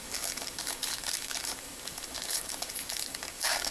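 Foil wrapper of a 2021 Bowman baseball card pack crinkling as it is handled, a run of short faint crackles with the loudest one near the end.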